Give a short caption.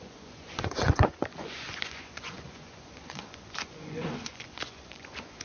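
Handling noise: scattered small clicks and rustles.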